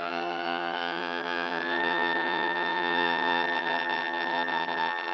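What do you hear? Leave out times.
Electric motor and propeller of an Esky Eagle RC plane whining steadily over a rush of wind on the onboard microphone.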